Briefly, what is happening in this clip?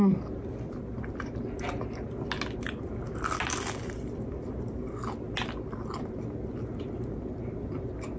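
Biting into and chewing crispy Popeyes fried chicken, with scattered crunches of the breading.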